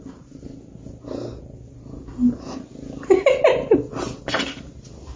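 Domestic cat purring while being stroked. A brief cluster of loud, short, sharp sounds comes a little past halfway.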